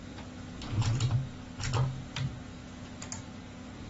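A handful of faint computer keyboard keystrokes and clicks, spread between about one and three and a half seconds in, over near silence with a faint steady hum.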